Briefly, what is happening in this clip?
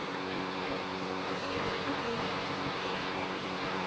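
Steady rushing ambience of ocean surf and wind, even and unbroken throughout.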